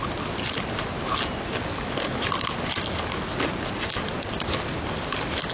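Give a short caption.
Close-up mouth sounds of someone biting and chewing crisp fresh lettuce leaves, with irregular crunches and wet clicks.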